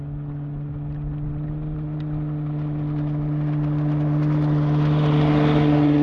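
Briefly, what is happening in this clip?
A vintage Johnson two-stroke outboard motor running at speed, growing louder as it approaches and dropping in pitch as it passes.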